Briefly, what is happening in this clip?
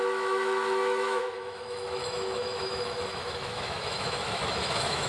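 Shay geared steam locomotive No. 11 sounds its multi-tone steam whistle in three long blasts.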